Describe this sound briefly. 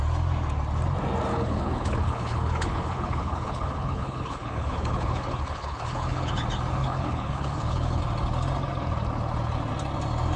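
Large truck engine running steadily: a flatbed rollback truck hauling a Dodge M37.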